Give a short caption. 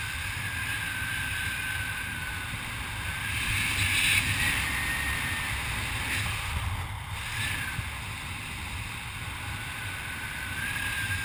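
Wind rushing over a helmet camera's microphone while descending under an open parachute: a steady low rumble.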